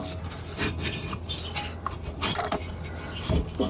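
Handling noises from a just-removed moped cylinder barrel being lifted and turned in gloved hands: a few scattered light clicks and knocks of metal parts, the loudest a dull knock about three and a half seconds in.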